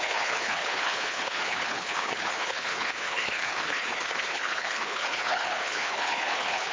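Studio audience applauding steadily, with a few faint voices calling out over the clapping.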